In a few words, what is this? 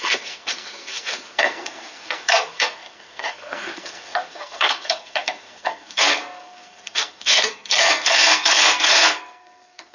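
drill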